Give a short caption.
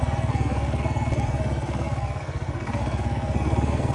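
Kawasaki KLR250's single-cylinder four-stroke engine running as the bike is ridden along a dirt trail, its pitch and loudness rising and falling with the throttle.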